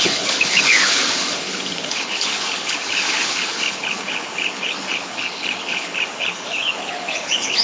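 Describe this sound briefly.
Forest ambience: many birds calling with short chirps, whistles and trills.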